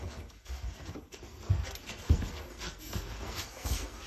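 Handling noises from the plastic control-box enclosure and wiring of a mini-split indoor unit being refitted: scattered light clicks and rustles, with a few dull knocks about one and a half seconds in, half a second later, and again near the end.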